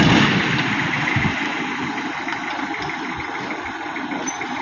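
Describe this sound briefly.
SANY truck-mounted concrete pump's diesel engine.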